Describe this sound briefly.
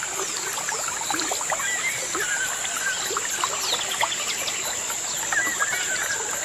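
Birds calling over a steady hiss.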